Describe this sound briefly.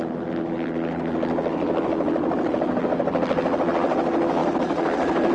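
Helicopter running loud and steady as it flies in and sets down, its rotor and turbine heard throughout.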